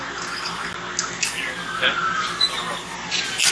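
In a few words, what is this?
pressure washer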